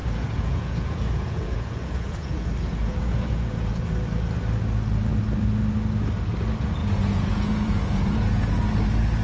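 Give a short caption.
Heavy diesel engines of a bulldozer and dump truck running steadily.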